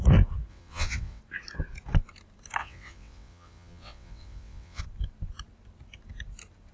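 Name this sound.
computer keyboard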